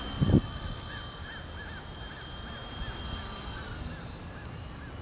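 Double Horse 9100 RC helicopter's small electric motor and rotors whining steadily in flight, with a regular run of short chirps behind it and a thump about half a second in.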